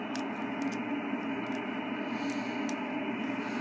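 Radio receiver static: a steady hiss with no signal, cut off above the voice band, from the SDR receiver's audio output while the loop-antenna amplifier is off and the band sounds empty. A few faint clicks sit on top of it.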